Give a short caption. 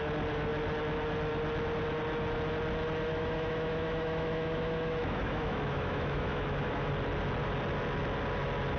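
A vehicle engine accelerating up through the gears.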